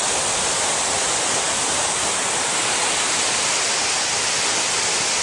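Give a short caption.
Steady, loud rush of water raining down inside a power-station cooling tower, like a waterfall.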